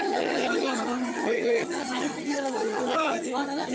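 A crowd of people talking over one another, many voices at once in a room.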